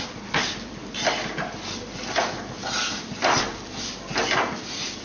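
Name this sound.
spatula stirring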